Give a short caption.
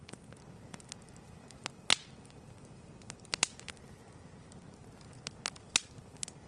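Wood campfire burning: sharp, scattered crackles and pops from the logs over a low steady hiss of the flames.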